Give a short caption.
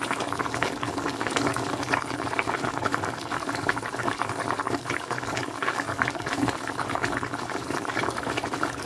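A pot of sinigang soup boiling, with a steady bubbling and popping throughout; the soup is cooked and ready.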